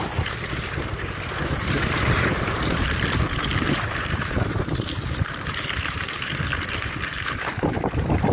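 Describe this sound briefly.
Mountainboard's pneumatic wheels rolling over a sandy, gravelly dirt trail: a continuous rough crunching rumble with a few louder knocks from bumps.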